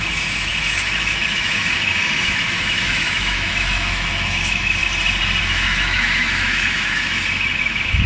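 Steady rain with a car passing on the wet road, its tyre hiss and engine rumble swelling and fading. A brief low thump comes near the end.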